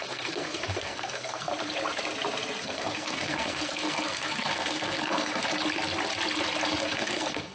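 Water running from a pipe into a concrete wash basin, splashing over a hand held in the stream. It gets louder about halfway through.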